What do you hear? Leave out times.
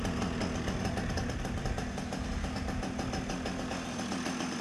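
Yamaha Jog scooter engine idling steadily, running after sitting unused for over two months; its carburetor has not fouled.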